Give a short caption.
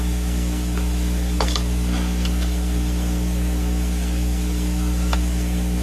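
A few scattered light clicks and taps of a stirring stick and paint cup being handled while thick acrylic paint is stirred, over a steady low hum.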